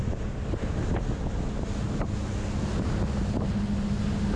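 Yamaha 30 hp four-stroke outboard running at cruising speed, about 18 knots, with a steady low engine hum under the rush of water along the hull. Heavy wind buffets the microphone.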